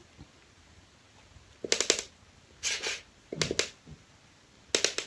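Kittens at play on a hardwood floor: after a quiet start, several short bursts of rapid clicking and rattling.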